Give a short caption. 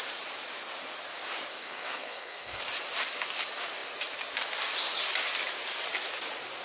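Steady, unbroken high-pitched insect chorus, typical of crickets or cicadas.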